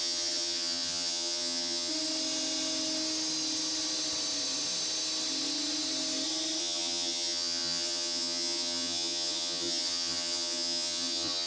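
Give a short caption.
DeWalt DWP-611 trim router on an XCarve CNC, at speed setting 2, milling 6061 aluminium dry with a 1/8" two-flute carbide endmill on a roughing pass.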